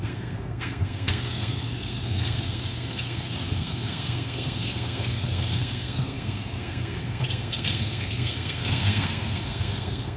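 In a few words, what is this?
faucet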